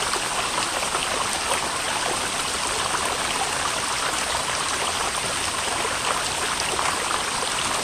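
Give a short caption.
Shallow stream flowing over small rocks, a steady, unbroken rush and splash of running water.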